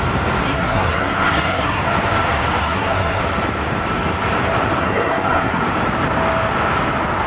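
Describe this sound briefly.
Air Canada Boeing 777-300's twin GE90 turbofan engines spooling up for takeoff.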